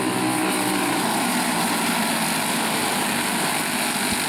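A pack of racing karts with Briggs & Stratton Animal single-cylinder engines running at speed together, a steady blended engine sound.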